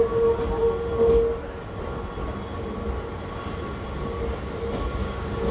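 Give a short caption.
Tobu 10000 series electric train pulling slowly into a station platform: the rumble of wheels and bogies on the track.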